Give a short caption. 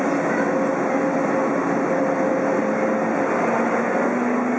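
Siemens ES64U2 Taurus electric locomotive with its cooling blowers running in a loud steady rush under a steady electrical whine from the traction converter.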